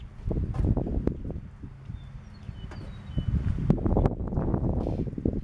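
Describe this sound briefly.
Wind buffeting the microphone in gusts over a faint steady low hum, with scattered clicks and metallic rattles from straps and trailer hardware as a hot tub is tied down on a utility trailer.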